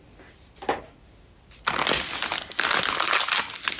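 Clear plastic wrapping around a bundle of diamond-painting drill bags crinkling as it is picked up and handled. There is one brief rustle about a second in, then continuous crackling from about two seconds in.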